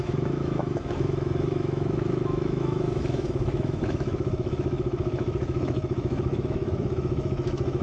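Motorcycle engine running steadily, without revving, as the bike rolls slowly along a rough dirt track; the exhaust is a fast, even pulse.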